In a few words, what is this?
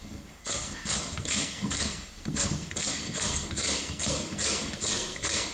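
vegetable slicer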